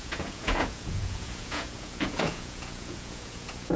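A handful of short knocks and bumps, the loudest just before the end.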